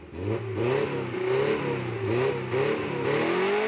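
Suzuki Jimny off-road 4x4 engine revving hard as the vehicle pulls forward into the mud. The pitch rises and falls several times as the throttle is blipped.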